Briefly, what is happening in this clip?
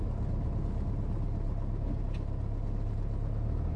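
Single-engine piston Cessna's engine and propeller giving a steady loud drone.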